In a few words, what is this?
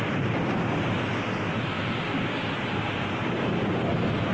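rainstorm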